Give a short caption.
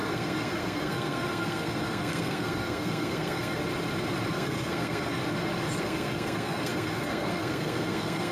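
Steady cabin noise inside a Boeing 777-300ER in flight: the even drone of its GE90 engines mixed with the rush of air past the fuselage, heard from a window seat over the wing.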